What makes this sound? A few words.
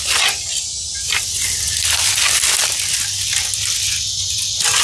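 rake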